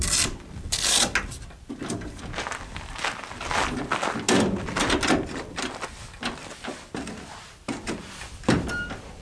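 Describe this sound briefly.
Irregular knocks, clanks and thunks from a pickup tailgate and a fold-out aluminium tailgate ladder being handled, swung into place and stepped on.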